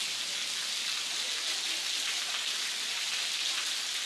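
Steady rain falling on wet brick paving, an even hiss with scattered drop ticks.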